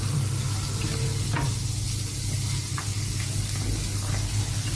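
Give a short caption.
Egg-battered sandwich squares frying in plenty of hot sunflower oil in a frying pan: a steady sizzle with a few sharp pops.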